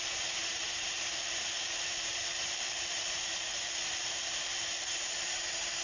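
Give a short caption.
Power tool running steadily while resurfacing the steel blades of tailor's shears to take off pitting and discoloration, with a continuous hiss and a steady hum.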